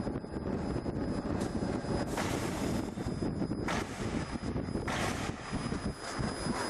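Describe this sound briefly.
CO2 laser marking machine running while it engraves a wood sheet.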